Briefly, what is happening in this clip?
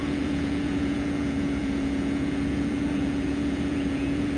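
Hydraulic post driver on a mini excavator rapidly hammering a twelve-foot wooden fence post into wet clay soil. It comes in several long bursts, with the excavator's engine and a steady hydraulic hum running between them.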